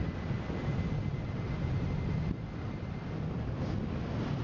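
Airflow buffeting the microphone of a camera mounted on a hang glider in flight: a steady low rushing of wind.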